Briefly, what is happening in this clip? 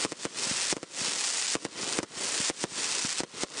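Aerial fireworks bursting overhead.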